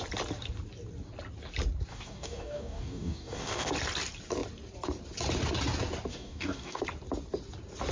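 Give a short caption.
English Modena pigeons bathing: irregular bursts of splashing and wing-flapping.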